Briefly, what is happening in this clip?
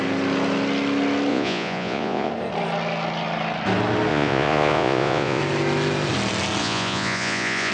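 Racing car engines running hard on a circuit, several engine notes overlapping. Their pitch slides down and holds steady as the cars pass and change gear.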